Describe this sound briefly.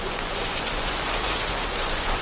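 Steady hiss of rain with scattered drop-like ticks over a low, even hum.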